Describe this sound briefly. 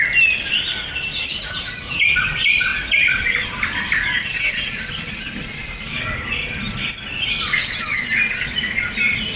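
A busy chorus of small songbirds chirping and twittering over one another.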